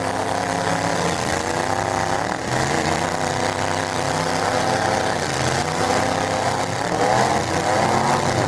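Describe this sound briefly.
Stock pickup trucks' engines in a demolition derby revving hard as they push against each other.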